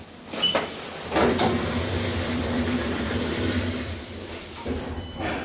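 KONE-modernised elevator car: a short beep as a floor button is pressed, then the car's sliding doors closing with a thud, followed by a steady low hum of the car travelling that fades after a few seconds. Another short high beep comes near the end.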